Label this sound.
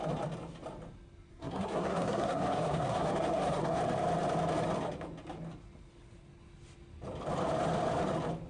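sewing machine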